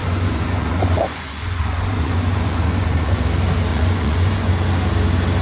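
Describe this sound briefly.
Kubota ER470 combine harvester's diesel engine and threshing machinery running steadily as it cuts rice.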